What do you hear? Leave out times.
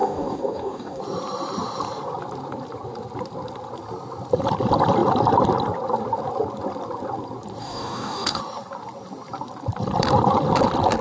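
Scuba diver breathing through a regulator underwater: a thin hiss on each inhale.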